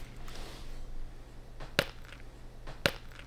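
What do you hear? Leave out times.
Food handling: rustling of a plastic packet and scattered sharp clicks and knocks as a hot dog is topped with ketchup and crispy fried onions.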